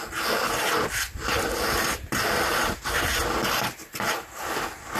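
Intermittent scraping and rubbing of a climber's body and clothing against the sandstone walls of an offwidth crack as he down-climbs, in short uneven bursts with a few sharp clicks.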